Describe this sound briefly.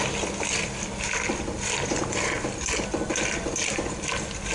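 Metal tongs clicking and scraping against an aluminium pot while water spinach is pushed down into boiling water: a run of faint, irregular light clicks.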